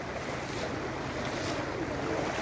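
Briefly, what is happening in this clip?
Steady rush of muddy floodwater flowing over a tarmac street, with wind noise on the microphone.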